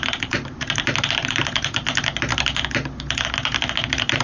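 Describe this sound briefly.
Fast, continuous typing on a Lyn Whale Special custom mechanical keyboard with lubed H1 switches, an aluminium plate and GMK keycaps.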